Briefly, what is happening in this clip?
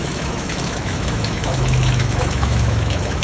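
Steady rain falling on a garden pond and its surrounding stones and plants: a dense, even patter with many small individual drop ticks.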